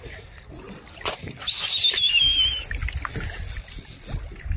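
Wind buffeting the microphone and water moving against a small boat's hull, with a single sharp knock about a second in. A brief wavering whistle sounds around two seconds in.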